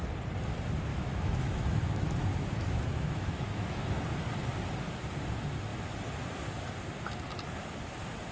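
Surf breaking on the rocks, a steady low rush with wind buffeting the microphone; the rush swells about one to two seconds in.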